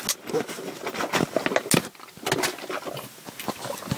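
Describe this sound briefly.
Small handling sounds of plastic: scattered sharp clicks and short rustles.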